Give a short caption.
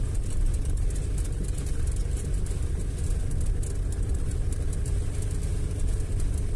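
Car engine and tyres heard from inside the cabin while driving slowly over a rutted, muddy, slushy dirt road: a steady low rumble.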